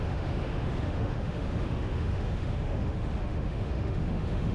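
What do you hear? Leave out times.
Motor scooter on the move: a steady, loud rumble of engine and road noise, with a faint wavering whine above it.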